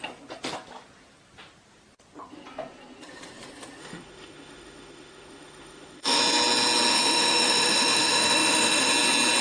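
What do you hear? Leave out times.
TK-801D leather skiving machine's built-in sharpener grinding its rotating bell knife.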